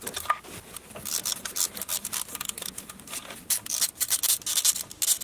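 Socket ratchet clicking rapidly in runs, a rasping sound, as a 10 mm bolt of the timing chain guide is backed out.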